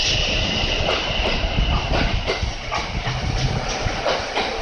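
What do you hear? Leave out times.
JR Central electric train moving along a station platform, its wheels clacking over the rail joints.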